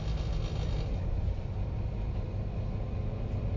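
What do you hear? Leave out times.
Volvo B9 double-decker bus driving, heard from the upper deck: steady low engine and road rumble with a faint whine that rises and falls.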